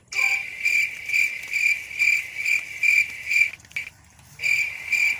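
Cricket chirping: a high, even trill pulsing about twice a second, breaking off briefly about four seconds in.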